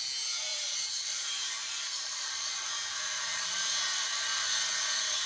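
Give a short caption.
Bosch GWS 060 angle grinder with a cutting disc cutting through rusty steel angle iron: a continuous, loud, high grinding screech. It dips and flickers briefly a few times as the disc's contact with the steel changes.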